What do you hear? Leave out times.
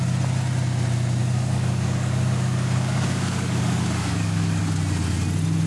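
Lifted off-road Jeep's engine running and revving as it crawls down a dirt trail, its pitch shifting with the throttle a couple of times and growing louder as it comes up close.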